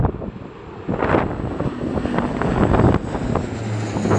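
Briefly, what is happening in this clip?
Bombardier Dash 8 Q400 turboprop airliner passing low overhead on approach: a low propeller drone and a high engine whine that falls in pitch as it goes over. Heavy gusts of wind buffet the microphone throughout and are the loudest sound.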